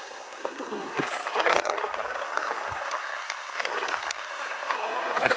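Road and wind noise from riding a motorbike through traffic: a steady rushing noise with scattered crackles.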